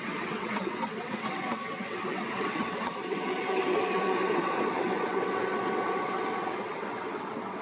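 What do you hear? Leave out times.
Double-headed ALCo WDM-3A diesel locomotives hauling a passenger train, the engines working with the steady rumble and rattle of the train on the rails.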